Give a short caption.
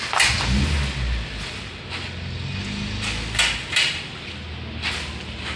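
Homemade pole pruner made from adapted Tramontina shears, its metal blades clacking as it is worked in the tree.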